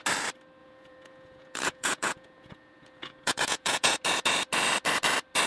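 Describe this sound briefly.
MIG welder tack-welding expanded steel mesh into a steel grill guard frame.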